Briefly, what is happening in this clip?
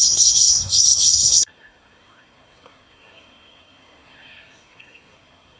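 New Holland honeyeaters calling.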